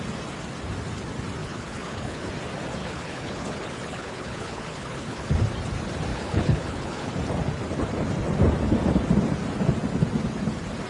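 Steady rain with low rumbles that come and go, growing stronger from about five and a half seconds in.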